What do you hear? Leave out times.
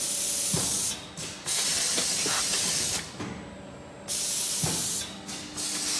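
Pneumatic twin-head pastry press on a 12-station rotary machine cycling.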